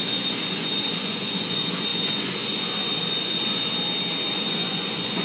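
Steady machine hiss with a constant high-pitched whine, unchanging throughout.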